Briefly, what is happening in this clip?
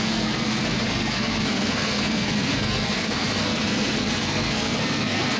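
Pet food extrusion line machinery running steadily: electric motors and a blower give a constant low hum under an even hiss, with dry kibble rattling through a vibrating sieve and chute.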